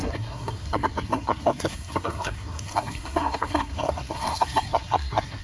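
A flock of chickens pecking and tearing at napa cabbage leaves: a quick, irregular run of crisp pecking clicks, with short clucks now and then.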